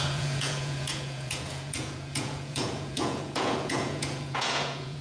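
A hammer striking a welded metal test coupon clamped to a metal welding table, a dozen or so sharp metal blows about two a second, the loudest about three and a half and four and a half seconds in. The blows bend the coupon over for a root or face bend test of the weld.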